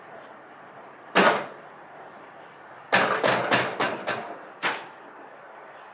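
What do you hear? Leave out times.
Short, sharp knocks and handling noises as a cap is fitted and pressed onto the dome of a steam crown-shaping machine.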